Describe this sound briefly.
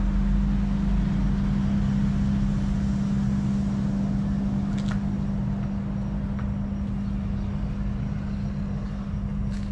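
Steady low engine hum over a road-traffic rumble, with a few faint clicks.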